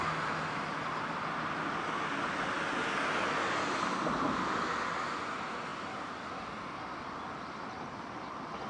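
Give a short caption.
Electric limited-express train running on the line.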